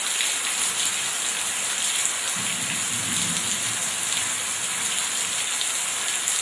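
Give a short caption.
Heavy rain falling steadily, water streaming off the veranda roof and pattering on the wet paving and grass.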